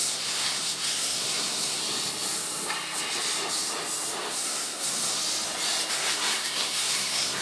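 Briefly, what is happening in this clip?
Pet grooming blower dryer running, blowing air onto a cat's coat: a loud, steady rush of air with a constant motor hum under it.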